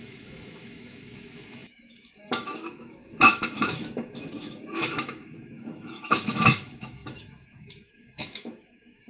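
Metal pressure cooker lid being fitted and locked: a string of sharp metal clanks and clicks as the lid goes on and the handles are closed together.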